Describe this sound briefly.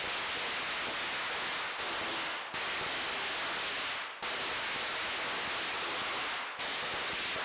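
A long string of firecrackers going off in a dense, unbroken, very loud crackle of rapid bangs.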